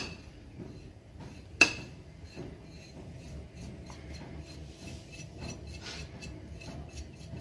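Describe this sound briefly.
Dishes clinking.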